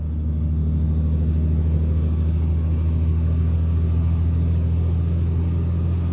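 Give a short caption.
Semi-truck diesel engine droning under load, heard inside the cab.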